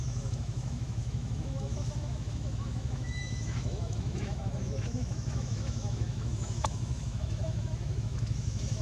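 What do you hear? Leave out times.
Outdoor ambience: a steady low rumble, like distant traffic or wind on the microphone, under faint distant voices.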